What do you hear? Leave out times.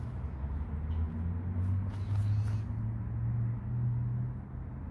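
Small single-cylinder Briggs & Stratton mower engine running steadily.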